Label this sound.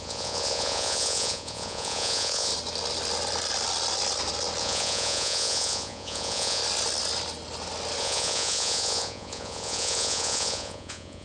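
RC car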